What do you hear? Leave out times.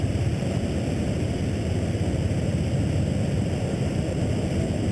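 Petrol go-kart engines running together in the pit lane, a steady, loud mixed drone with no single engine standing out.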